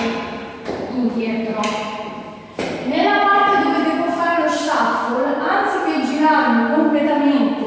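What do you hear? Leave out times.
A woman talking in Italian, with a few taps and thumps of cowboy-boot steps on the floor.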